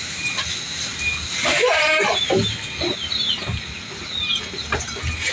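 A goat bleats once, a short wavering call about one and a half seconds in.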